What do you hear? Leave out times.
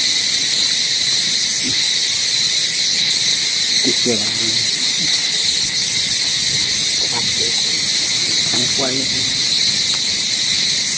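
Steady, unbroken high-pitched chorus of insects buzzing.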